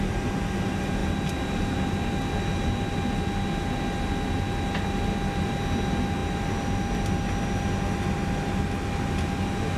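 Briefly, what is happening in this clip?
Steady cockpit noise of an Airbus A319 on the ground.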